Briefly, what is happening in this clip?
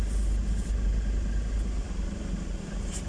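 Low steady rumble of a car moving slowly, heard from inside the cabin.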